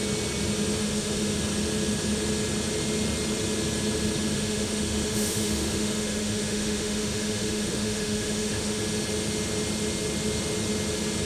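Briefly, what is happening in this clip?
A Scania N230UD double-decker bus's diesel engine and drivetrain running steadily, heard from the upper deck.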